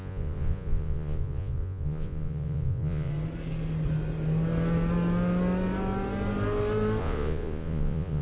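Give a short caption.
Mazda Miata race car's four-cylinder engine heard from inside the cabin under racing load.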